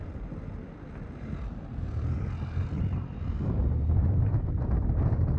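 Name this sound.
wind noise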